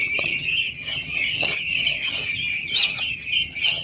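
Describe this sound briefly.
A flock of young ducklings peeping together in a steady, dense chorus, with a few sharp knocks or clicks.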